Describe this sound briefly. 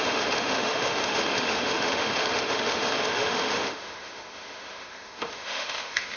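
Singer electric sewing machine stitching at a steady speed.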